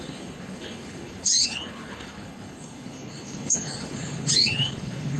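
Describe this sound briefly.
Male red siskin singing in scattered bursts: quick rising chirps and fast twittering trills, with short pauses between phrases.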